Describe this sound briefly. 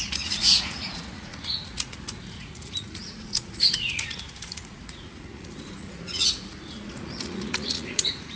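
A domestic cat's claws scratching and raking tree bark in repeated bursts of short scratchy strokes, with birds chirping faintly in the background.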